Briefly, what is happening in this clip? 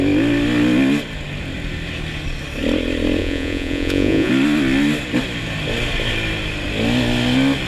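Enduro motorcycle engine heard from on board, revving up hard and easing off again and again as the bike accelerates through the gears.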